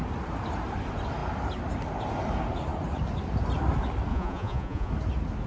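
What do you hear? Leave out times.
Street ambience: a steady low rumble of city traffic.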